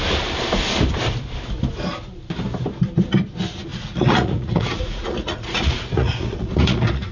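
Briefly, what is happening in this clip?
Irregular knocks, clunks and rubbing scrapes as hoses, cables and fittings are handled and worked into place by hand around a boat engine.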